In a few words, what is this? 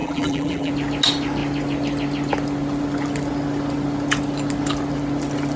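fork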